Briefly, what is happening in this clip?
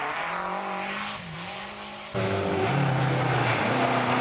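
Rally car engines revving hard past the camera, one car after another: the pitch climbs and drops repeatedly as they accelerate, shift and brake for the corners. The sound changes abruptly a couple of times where one car's pass cuts to the next.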